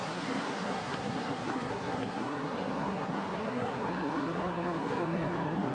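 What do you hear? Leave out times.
Steady city street noise, mostly road traffic.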